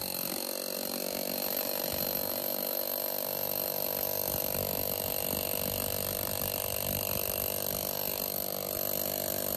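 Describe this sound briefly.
Milwaukee spline-drive rotary hammer running in hammer-only mode, no rotation, driving a large core bit through a concrete block wall.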